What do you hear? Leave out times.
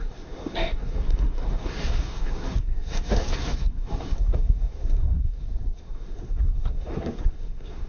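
Wind rumbling and buffeting on the microphone in gusts aboard a small open fishing boat, with short stretches of indistinct voices.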